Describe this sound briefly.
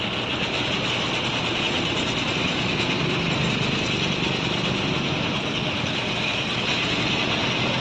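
Tow truck's engine running steadily close at hand while its wheel-lift is worked under the car.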